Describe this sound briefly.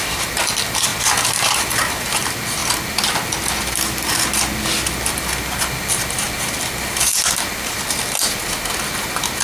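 Paper origami units rustling and crackling as they are handled and their flaps tucked together: a stream of irregular crisp clicks and crinkles.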